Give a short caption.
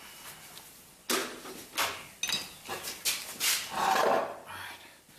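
Irregular knocks and clunks with rustling between them, as the Husqvarna 125B leaf blower and tools are handled and set down on a workbench.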